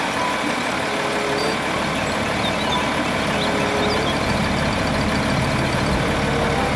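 Heavy Volvo tipper truck's diesel engine running steadily while the hydraulic ram raises the dump body.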